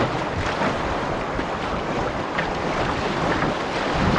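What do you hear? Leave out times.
Whitewater rapids rushing and splashing around a canoe's bow as it runs through them, with wind buffeting the microphone.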